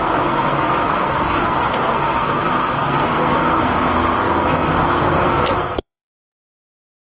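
Steady vehicle running noise with a low hum and a few faint clicks, cutting off abruptly into dead silence about five and a half seconds in.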